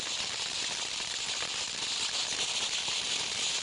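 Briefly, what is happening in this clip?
Heavyweight Fireworks Red Reign ground fountain crackling loudly and densely.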